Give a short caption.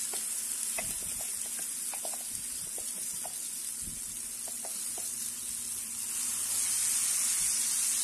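Ground mint-coriander paste sizzling hard in hot sesame oil with a mustard-seed and dal tempering.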